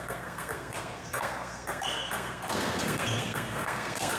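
Table tennis rally: the ball clicking sharply off paddles and table, a quick series of irregular clicks, mixed with more clicks from rallies at neighbouring tables in a large hall.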